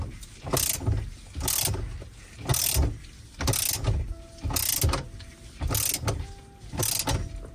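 Ratcheting torque wrench on an extension tightening the steering wheel's center bolt, its pawl clicking on each back-swing in short bursts about once a second.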